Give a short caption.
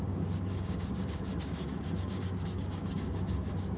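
Sandpaper rubbing back and forth on copper refrigerant tubing to clean it before the solder joint is heated. It comes in bursts of rapid strokes.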